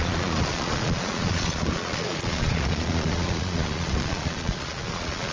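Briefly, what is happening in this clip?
Hurricane wind gusts and torrential rain, a loud continuous rush of wind and rain with wind buffeting the microphone. The sound changes abruptly a few times, as from one shot to the next.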